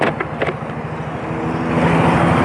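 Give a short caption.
Small motorcycle engines idling at a stop.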